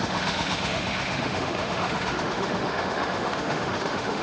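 Engine of a small wooden motorboat running steadily under way, a dense, even drone with a low pulse.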